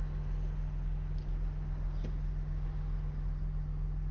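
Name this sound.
car engine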